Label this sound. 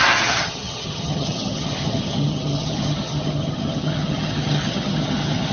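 garden hose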